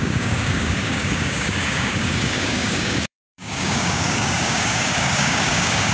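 Steady rush of rough surf breaking on a rocky shore, mixed with wind on the microphone. A brief dead silence a little past halfway breaks it, then the rush resumes.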